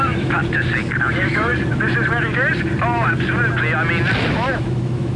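Steady low drone of an airliner cabin in flight, under voices.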